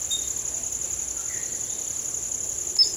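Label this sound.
insects, birds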